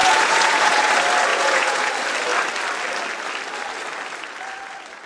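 Audience applauding, the clapping gradually fading away.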